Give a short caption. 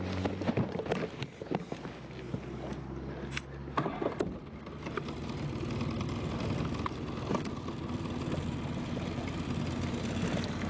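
Boat motor humming steadily, with scattered knocks and clunks on the boat.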